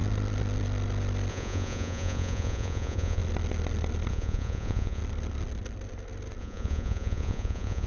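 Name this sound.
motorcycle engine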